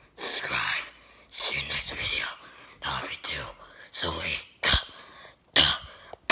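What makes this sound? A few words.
voice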